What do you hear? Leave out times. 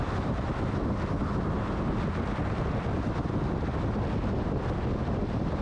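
Steady loud wind rush buffeting the microphone of a moving motorcycle, with the motorcycle's running underneath.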